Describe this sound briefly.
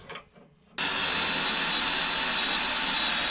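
Power tools working 3/16-inch steel flat stock in three separate steady runs that start and stop abruptly, after a few light clicks of handling the metal. The last and loudest run is a vertical bandsaw cutting the steel.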